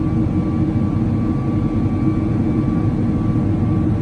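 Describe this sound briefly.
Cabin noise of a Boeing 777-300 climbing after takeoff: the jet engines running at climb thrust make a steady low rumble with a faint high whine on top, heard from inside the cabin.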